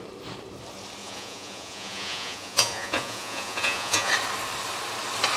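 Chicken wings sizzling as they brown in a cast-iron pan in their own juices, no liquid added, stirred with a metal spatula that clicks and scrapes against the pan. The clicks and the sizzle start about halfway through.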